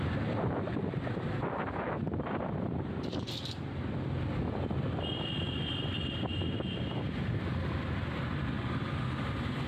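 Wind buffeting the phone's microphone while riding on a motorbike, a steady rushing noise over the bike's running engine. A thin high tone sounds for about two seconds midway.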